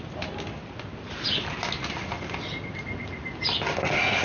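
Corrugated cardboard packaging being handled and opened around a plant: faint rustles and small scrapes that grow louder near the end.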